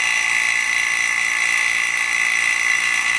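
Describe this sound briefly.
Electric vacuum pump running steadily, a constant high-pitched drone, as it evacuates a resin-filled vacuum chamber to about 20 inches of mercury during vacuum stabilizing of wood.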